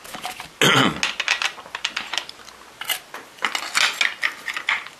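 Clicks and light knocks of metal parts being handled as a cutting disc is set onto the spindle of an Interskol UShM-125/1100E angle grinder, with one short, louder noise about a second in.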